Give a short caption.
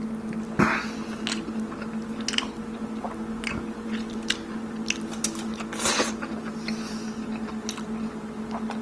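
Close-miked chewing of soft, slow-boiled pork trotter (pata) stewed as balbacua, with wet mouth clicks, lip smacks and finger-sucking throughout and a few louder smacks. A steady low hum runs underneath.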